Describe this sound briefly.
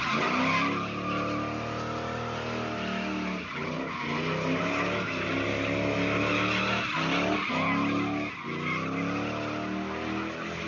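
A car engine revving hard, its pitch climbing and dropping again and again, over the hiss of tyres spinning and sliding on snow as a car drifts.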